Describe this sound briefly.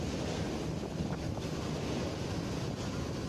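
Wind buffeting the microphone over a steady low rumble of heavy-vehicle engines.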